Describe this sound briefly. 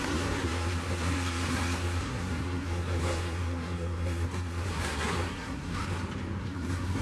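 Hydraulic excavator's diesel engine running steadily while its demolition grapple breaks up a brick and concrete building, with repeated crashes and clatter of concrete and debris falling.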